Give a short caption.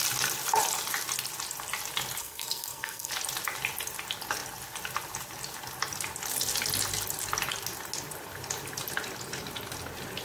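A mashed-potato ball deep-frying in hot olive oil in a saucepan, the oil sizzling and crackling steadily.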